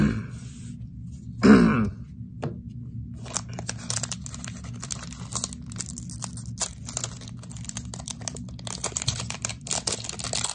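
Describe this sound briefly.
A foil Magic.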